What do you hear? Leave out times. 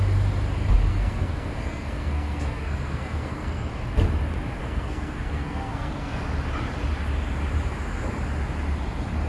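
Steady low rumble of road traffic and idling vehicles along an airport terminal's departure curb, with faint voices in the background.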